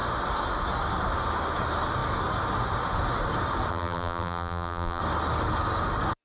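Steady road and engine noise inside a moving car, picked up by a dashcam microphone: a low rumble under a broad hiss of tyres and wind. It cuts off abruptly about six seconds in.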